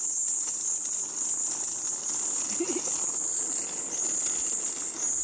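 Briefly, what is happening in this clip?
Steady high-pitched chirring of crickets.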